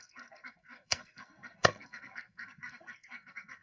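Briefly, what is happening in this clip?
An axe-like chopper striking through raw chicken legs into a wooden chopping board: seven sharp chops at uneven intervals. Behind them, poultry keep up a steady chatter of honking and quacking calls.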